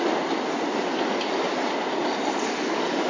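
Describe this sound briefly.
Express passenger train coaches rolling steadily past on the adjacent track: a continuous rumble of wheels on rail.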